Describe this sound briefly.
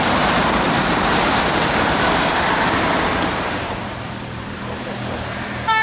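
Steady loud rush and rumble of passing traffic that dies away.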